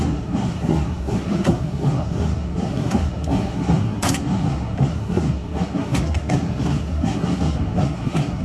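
Spanish Legion soldiers marching at quick pace: a dense, rhythmic thudding of boots on wet stone paving, with sharp clacks from rifles being swung and handled in drill.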